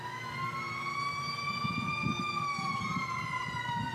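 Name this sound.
fire truck siren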